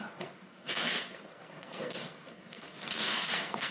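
Wrapping paper rustling and crinkling as a boxed present is unwrapped by hand, in short bursts, the loudest about three seconds in.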